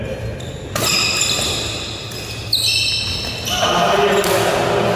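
Badminton rally on an indoor court: sneakers squeaking on the court floor in short high squeals, with a single sharp racket hit on the shuttlecock about two and a half seconds in.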